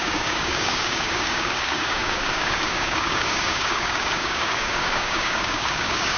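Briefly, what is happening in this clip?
A small stream running over rocks: a steady, even rushing of water.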